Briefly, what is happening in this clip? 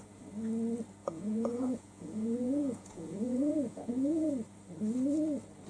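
Domestic pigeon cooing.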